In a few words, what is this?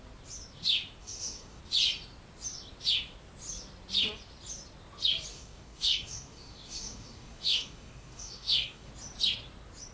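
house sparrow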